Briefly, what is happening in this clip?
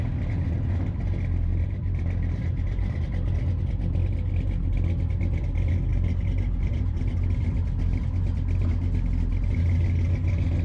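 1969 Ford F100's big-block FE V8 (a 390-based engine built to 434 cubic inches) running loud through its exhaust as the truck rolls away slowly, with a steady deep rumble.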